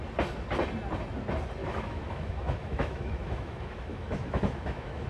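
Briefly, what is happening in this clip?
Passenger train running on the rails, its wheels clacking over rail joints.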